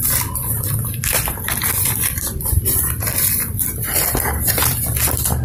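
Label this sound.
rustling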